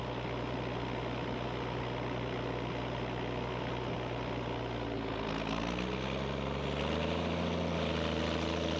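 Ford TW25's turbocharged six-cylinder diesel engine running steadily, then revving up from about five seconds in and holding at higher revs as it takes the load of the flatlift, blowing black smoke from the stack. A faint high whine rises as the turbo spools.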